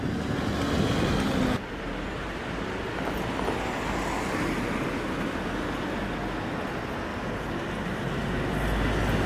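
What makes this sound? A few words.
public transport vehicle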